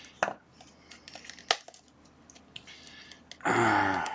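Hobby knife cutting and picking at the plastic shrink wrap of a cardboard retail box, with crinkling plastic and scattered sharp clicks and ticks. Near the end comes a louder pitched sound about half a second long.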